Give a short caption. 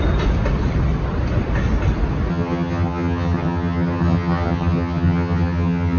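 New York City subway train running on elevated track beside the platform.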